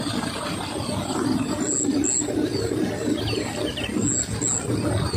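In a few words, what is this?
animal call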